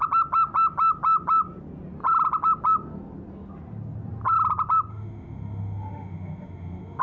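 Zebra dove (perkutut) cooing: four bursts of rapid, short notes, each note falling in pitch at its end. The first burst runs about eight notes, and the three that follow run three to five notes each.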